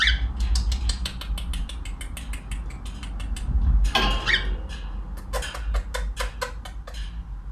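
Cockatiel pecking and husking millet seeds from a hand-held millet spray: runs of rapid dry clicks of beak on seed. Twice, near the start and about halfway through, it gives a short chirping call.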